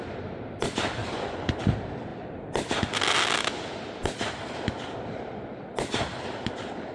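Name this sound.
fireworks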